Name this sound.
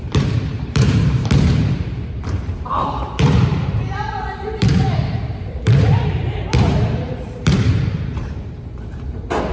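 basketball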